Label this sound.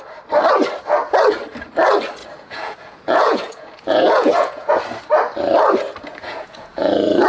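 dog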